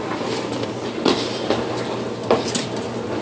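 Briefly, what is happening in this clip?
A few sharp knocks and clicks.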